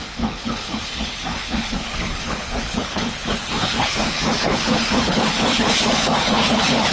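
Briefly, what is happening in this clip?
1937 Hunslet steam locomotive working hard under load, its exhaust beating rapidly and evenly, with steam hissing from the cylinder drain cocks.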